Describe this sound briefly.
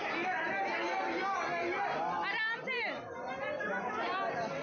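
Crowd chatter: many voices talking at once, none clear.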